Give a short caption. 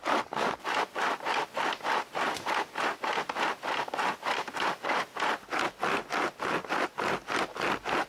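Savotta pocket chain saw pulled back and forth by hand through a fallen conifer limb.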